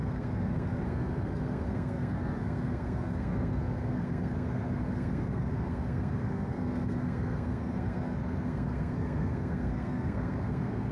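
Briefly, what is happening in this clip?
Cabin noise of an Airbus A380 taxiing: its Rolls-Royce Trent 900 engines running at taxi power together with the cabin air, a steady rumble with a constant low hum.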